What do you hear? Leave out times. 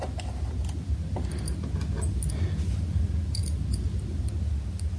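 Small precision screwdriver and a tiny case screw being handled and fitted to a laptop's bottom panel: scattered faint metal clicks and ticks over a low steady hum.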